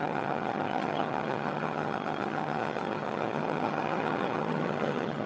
Soundwalk through Midtown to Times Square.